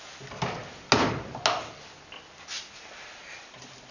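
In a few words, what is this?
metal tool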